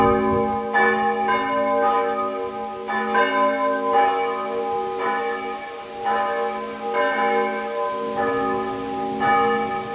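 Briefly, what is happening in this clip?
Church bells of a brick church tower ringing, clang after clang overlapping in a continuous peal.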